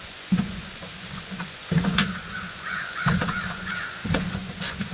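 A bird calling with harsh, rough calls a little past the middle, amid a series of dull knocks about once a second.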